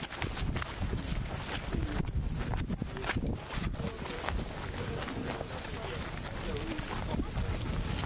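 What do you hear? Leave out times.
Wind noise rumbling on a handheld camera's microphone while several people walk across a grass field, their footsteps and the jostled camera making many small knocks, with faint indistinct voices.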